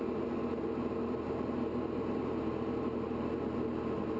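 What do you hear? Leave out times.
Diamond DA40 single-engine propeller plane in flight, its engine and propeller making a loud, steady drone inside the cabin.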